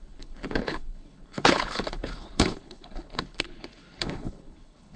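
Plastic clattering and a string of sharp clicks from a plastic tackle crate packed with plastic lure boxes being handled and shifted. The loudest click comes about two and a half seconds in.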